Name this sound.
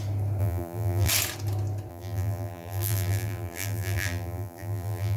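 egg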